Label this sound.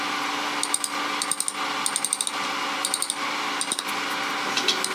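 chisel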